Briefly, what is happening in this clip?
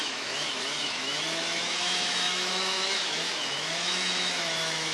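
Two-stroke chainsaw running at high revs while cutting into a tree trunk. Its engine note sags and recovers a few times as the chain meets the wood.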